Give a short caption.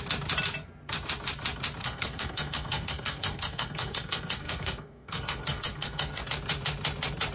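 1968 Smith-Corona Super Sterling manual portable typewriter: a few scattered mechanical clicks.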